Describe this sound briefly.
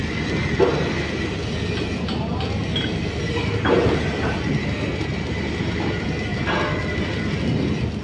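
Stick (SMAW) welding arc burning on steel while a fillet weld is laid: a steady crackling hiss with several sharper pops at irregular moments.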